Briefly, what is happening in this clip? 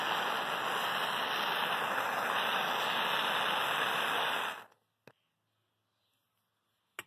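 Gas torch flame hissing steadily against a cement disk.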